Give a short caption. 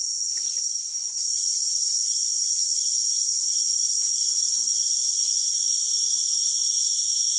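Steady, high-pitched chorus of forest insects.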